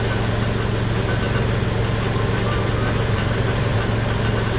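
Kubota L3901 tractor's three-cylinder diesel engine idling steadily, an even low hum that stops abruptly at the very end.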